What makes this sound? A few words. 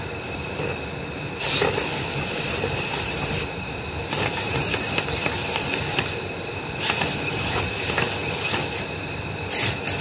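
servo motor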